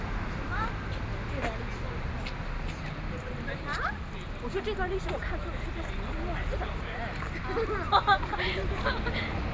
Walking across the different streets, From the pedestrian street with tourists, Traffic Sound, Motorcycle sound
Binaural recordings, ( Proposal to turn up the volume )
Zoom H4n+ Soundman OKM II
15 February 2014, 17:23